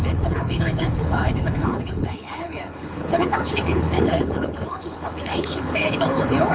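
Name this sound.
boat engine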